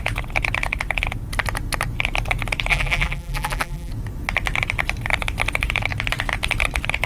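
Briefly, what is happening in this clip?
Typing on a Keychron Q10 mechanical keyboard with Durock Light Tactile switches, a POM plate, PE foam, a three-layer tape mod and KAT Cyberspace keycaps.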